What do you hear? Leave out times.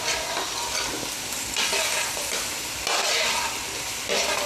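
Spatula scraping chopped boiled eggs off a plate into a pan of frying onion masala and stirring them in: irregular scrapes and knocks of the spatula over a steady low sizzle.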